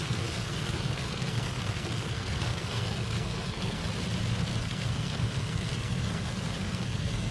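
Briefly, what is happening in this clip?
Rain falling on a car's windshield and roof, heard from inside the cabin as a steady hiss over a steady low rumble of the car on the road.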